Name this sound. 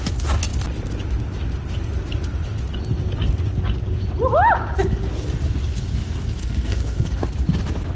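horse hooves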